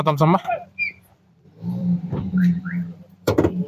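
Men's voices talking in the background, with one sharp knock about three and a half seconds in.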